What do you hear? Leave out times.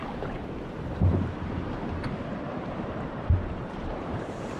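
Seawater sloshing and splashing around a GoPro held at the surface during night spearfishing.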